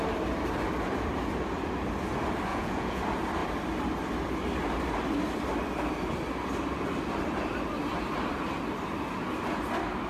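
Metro train of the 81-722.1/723.1/724.1 'Yubileyny' type pulling out of an underground station, its cars rolling past the platform with the steady noise of wheels on rail and running gear, easing off slightly near the end.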